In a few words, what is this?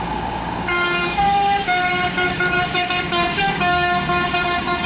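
bus horn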